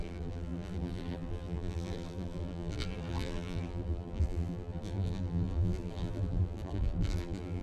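Steady wind rumble on the microphone over lapping water, with a few short sharp clicks and ticks, while a spinning reel winds in a hooked sea bass.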